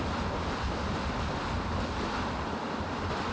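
Tropical-storm wind blowing hard and steadily, a loud rushing with a deep rumble where it buffets the car and the microphone, heard from inside the car.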